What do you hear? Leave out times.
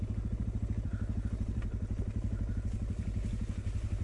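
Suzuki DR650's single-cylinder four-stroke engine running as the motorcycle is ridden.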